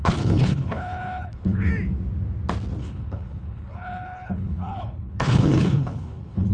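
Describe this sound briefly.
Artillery bombardment.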